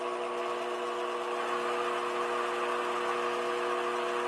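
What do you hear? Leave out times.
Small metal lathe turning a crankshaft workpiece, the cutting tool taking a cut and throwing chips.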